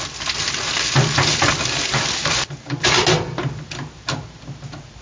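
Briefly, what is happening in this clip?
Flexible aluminium-foil dryer vent duct crinkling and rustling as it is worked onto the dryer's exhaust outlet, with scattered clicks and knocks from the duct clamp being fitted and tightened.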